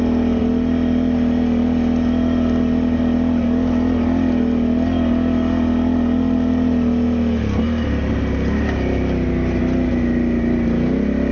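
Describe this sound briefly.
Can-Am Outlander ATV engine running while riding along a trail at steady throttle.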